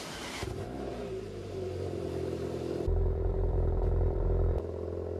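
Porsche Macan 2.0T's turbocharged four-cylinder cold-starting through a Fi valvetronic cat-back exhaust with catless downpipe: a burst of noise as it fires, the engine note sweeping up about a second in, then settling into a steady idle. For about a second and a half in the middle the low exhaust drone is much louder.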